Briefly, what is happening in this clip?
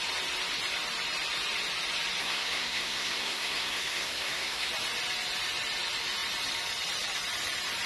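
Sawmill band saw ripping lengthwise through a teak log: a steady, dense hiss of the blade cutting the wood over the running machine, with a faint steady whine.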